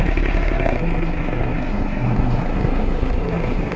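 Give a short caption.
Two Sundown NSV4 15-inch car subwoofers playing a very deep bass track loud, with the vehicle's rear hatch and trim buzzing and rattling under the bass.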